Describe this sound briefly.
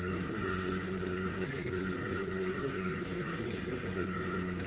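Simson Schwalbe KR51/2 scooter's 50 cc two-stroke single-cylinder engine running steadily under way, heard from on board.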